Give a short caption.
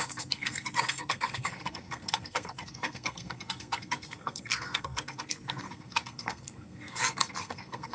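Close-miked eating of malatang noodles and a potato-coated Korean hot dog.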